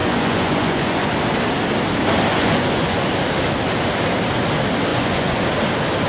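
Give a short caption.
Gullfoss waterfall on the glacial Hvítá river: a loud, steady, even rush of a great volume of falling and churning water.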